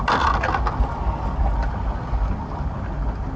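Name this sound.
wind noise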